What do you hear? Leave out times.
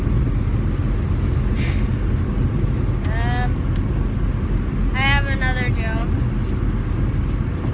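Steady low road and engine rumble inside a moving car's cabin, with a high child's voice breaking in briefly a few times.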